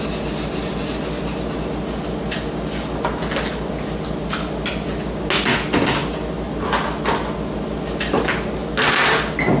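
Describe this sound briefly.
Desk items being handled on a table: a few light clicks and taps as a highlighter and a ceramic mug are picked up.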